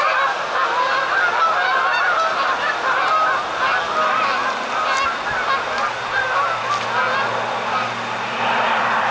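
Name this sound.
goose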